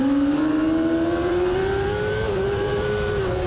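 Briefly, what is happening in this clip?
Onboard sound of a Kawasaki ZX-10R superbike's inline-four engine at racing pace, over steady wind rush.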